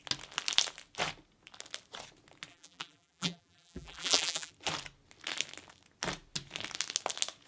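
Thick slime packed with foam beads being squeezed and pressed by hand: irregular bursts of crunching and crackling, with small bubble pops, from the foam beads and trapped air, one or two squeezes a second.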